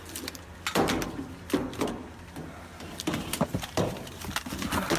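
Scattered knocks and clattering of junk being handled and shifted in a dumpster, hard plastic and wood bumping together, several separate knocks a second or so apart.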